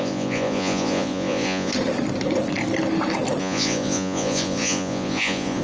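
Wet eating sounds of two people chewing paratha and chicken curry eaten by hand: scattered lip smacks and sharp mouth clicks, with no speech.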